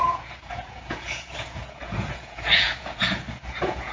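Low room noise with a high drawn-out whine that ends about half a second in, followed by scattered faint short noises and rustles, one brighter than the rest near the middle.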